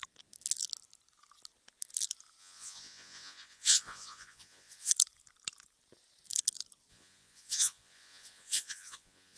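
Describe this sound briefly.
Close-up wet mouth sounds for ear-eating ASMR.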